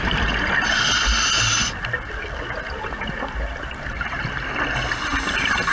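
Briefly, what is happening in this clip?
Underwater sound of a scuba diver breathing through a regulator.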